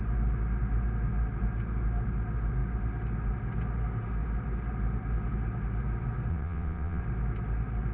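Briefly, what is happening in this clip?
Steady drone of a Sling 2 light aircraft's Rotax 912 flat-four engine and propeller in cruise flight, heard from inside the cockpit with a heavy low rumble.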